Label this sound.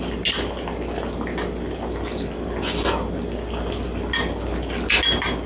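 utensils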